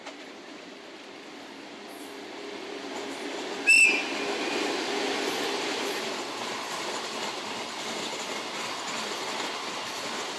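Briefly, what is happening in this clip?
Two ED79 electric locomotives approaching and a long container freight train passing close by.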